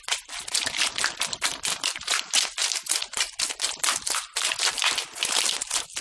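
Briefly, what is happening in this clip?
A domestic cat chewing dry kibble: rapid, irregular crunching.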